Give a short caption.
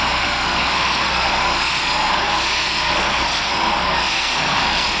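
Pressure washer running steadily, its wand spraying water through a wide white 40-degree tip onto a vinyl fence: an even hiss of spray over the low drone of the machine's motor.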